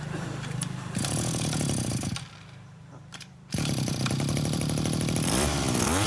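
Zenoah GE2KC two-stroke engine running just after being pull-started. It picks up about a second in, drops back to a low idle at about two and a half seconds, and revs up again a second later. Its pitch rises and falls near the end, with the engine running smoothly.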